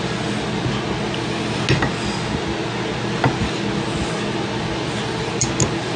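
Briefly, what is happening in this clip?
Half a dozen sharp metallic clinks and knocks at irregular intervals.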